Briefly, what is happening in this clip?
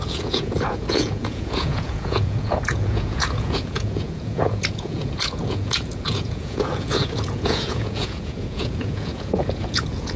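Close-miked mouth sounds of a person eating: chewing and crunching, with many short sharp clicks. He is eating rice and pork curry by hand, with bites of raw green chilli and tomato.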